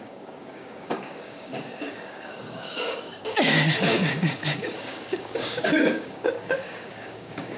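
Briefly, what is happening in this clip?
Children coughing in several short, sudden fits, about four in all.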